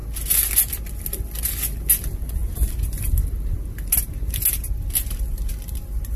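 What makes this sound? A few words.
aluminium foil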